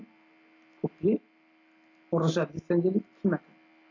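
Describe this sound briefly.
Steady electrical mains hum, broken by short, scattered bursts of a voice with pauses between them.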